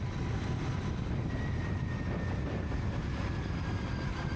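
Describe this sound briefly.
Motorcycle being ridden on the road: engine and road noise, loud and steady, with a few faint falling whines.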